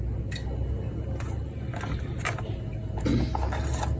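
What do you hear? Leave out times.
A metal ladle spooning milk over a güllaç pastry sheet in a metal tray.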